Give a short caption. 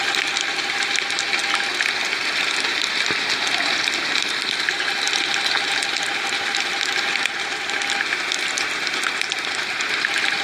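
Underwater reef ambience picked up by a submerged camera: a steady hiss with many sharp clicks and crackles, and a faint hum that comes and goes.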